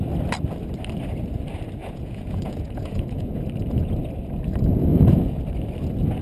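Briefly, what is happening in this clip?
Mountain bike descending a dirt trail at speed, heard on a helmet-mounted camera.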